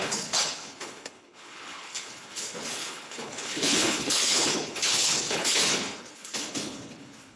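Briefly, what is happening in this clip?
Steel swords striking shields and plate armour in an armoured knightly sparring bout.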